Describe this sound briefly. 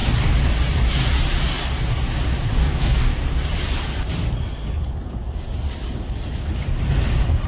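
Hurricane Helene's eyewall winds making a loud, continuous roar, with heavy wind buffeting on the microphone as gusts swell and ease.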